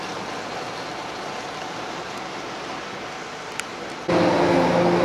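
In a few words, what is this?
ship machinery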